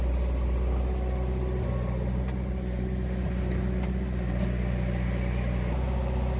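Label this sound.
diesel engine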